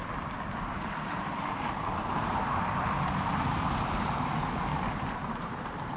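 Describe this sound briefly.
Steady outdoor rumble of wind buffeting the microphone over road traffic.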